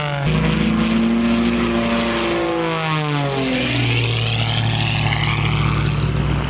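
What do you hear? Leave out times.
Edge 540 aerobatic plane's six-cylinder Lycoming engine and propeller at full power through an aerobatic display.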